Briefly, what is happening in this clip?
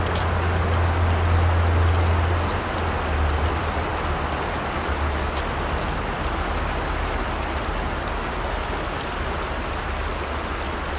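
Creek water running steadily over a shallow gravel riffle.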